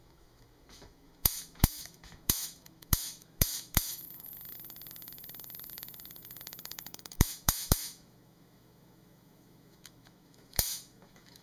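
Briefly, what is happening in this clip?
2400-volt, two D-cell electric bug zapper racket zapping insects on its mesh.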